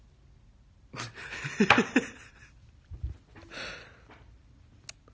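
A man's breathy laugh about a second in, then a softer breath out near the middle.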